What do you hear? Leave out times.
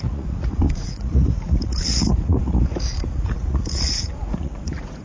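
Spinning reel worked by hand close to the microphone: four short high whirring bursts from the reel mechanism, with small clicks and handling knocks, over a low wind rumble.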